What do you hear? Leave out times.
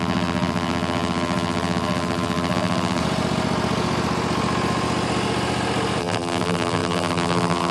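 Riding lawn tractor's engine running steadily while the tractor drives.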